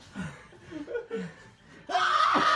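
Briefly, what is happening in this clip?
Soft chuckling and snickering laughter during rough play with dogs.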